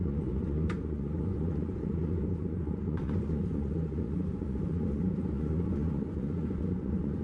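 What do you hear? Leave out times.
MV Surovi-9's twin six-cylinder Daihatsu marine diesel engines running steadily with a rhythmic beat while the launch is under way.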